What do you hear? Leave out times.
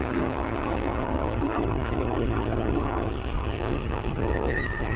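F-16 Fighting Falcon's single turbofan engine during a flying display: a loud, rushing jet noise that swells and fades as the fighter moves through the sky.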